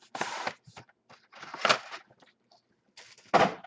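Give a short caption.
Plastic and foil wrapping on a box of Absolute football trading cards being torn open and crinkled by hand, in irregular bursts.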